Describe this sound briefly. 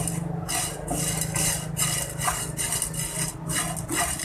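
Wooden spatula stirring and scraping rice grains with pieces of kencur and turmeric around a dry non-stick frying pan as they are dry-roasted.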